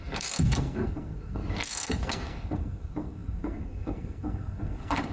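Hand socket ratchet clicking as a nut is run down onto a stud, in two short rattling bursts about a second and a half apart, then a few single clicks near the end.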